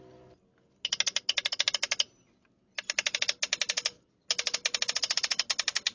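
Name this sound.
ratchet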